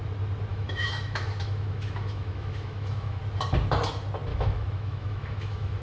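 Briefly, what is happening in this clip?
Metal spatula scraping and clinking against a wok as the food is tipped out onto a plate. A handful of sharp clinks are spread out.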